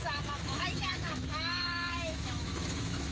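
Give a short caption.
Engine and road noise of a moving passenger vehicle heard from inside its rear cabin, a steady low hum, with voices talking over it.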